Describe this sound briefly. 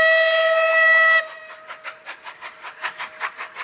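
Steam locomotive hauling a passenger train, its exhaust beating in a rapid, even rhythm that grows louder as it draws nearer.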